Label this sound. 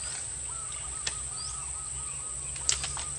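splashing water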